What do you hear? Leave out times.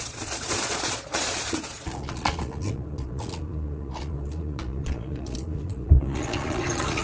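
Kitchen tap running steadily into a sink, growing a little louder as it goes.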